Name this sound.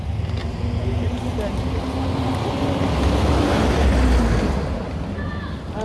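wind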